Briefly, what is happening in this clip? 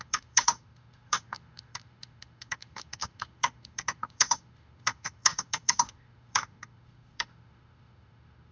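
Typing on a computer keyboard.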